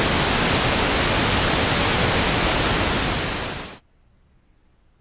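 Loud, even television static hiss that cuts off suddenly about four seconds in, leaving near silence.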